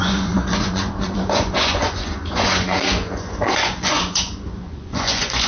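A blade cutting and scraping through packing tape on a cardboard box: a run of scratchy strokes and clicks, with a few sharper cuts about two and a half to three and a half seconds in.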